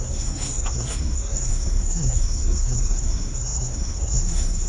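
Crickets trilling steadily in a continuous high chorus, with a few faint soft ticks or rustles about a second in and again near the end.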